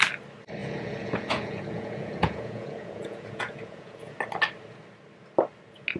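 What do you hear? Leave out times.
A zippered makeup train case being unzipped and opened.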